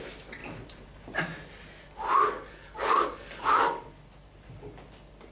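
A puppeteer's voice making wordless sounds for an eyeball puppet: a breathy puff, then three short vocal sounds a little under a second apart.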